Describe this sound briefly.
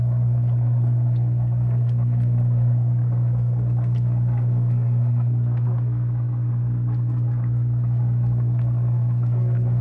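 Steady low hum from a kitchen appliance running beside a simmering pot.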